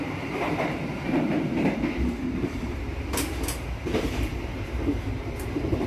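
Running noise of the moving Argo Cheribon passenger train heard from inside a carriage vestibule: a steady low rumble with rattling from the car. A few sharp clicks or knocks come in the middle.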